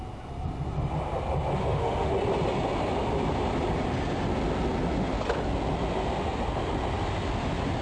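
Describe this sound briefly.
Steady rumble of a Sotetsu electric commuter train running on the track.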